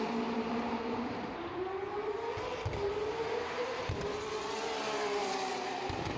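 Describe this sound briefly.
Drag-race cars' engines running hard at full throttle, the engine pitch rising and falling several times.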